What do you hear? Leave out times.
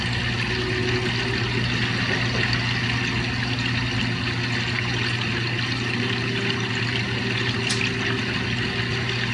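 Reef aquarium pumps and circulating water: a steady low hum under a hiss of moving water.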